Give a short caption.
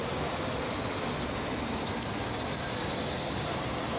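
City street traffic at an intersection: buses and cars running and passing, a steady wash of engine rumble and tyre noise.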